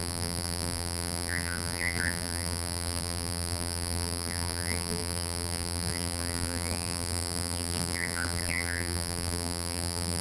桃米里, Puli Township, Taiwan - Birds singing
Birds singing
Zoom H2n MS+XY